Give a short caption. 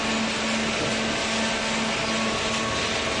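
Cardboard baler and its chain feed conveyor running: a steady machine whir with a constant low hum underneath.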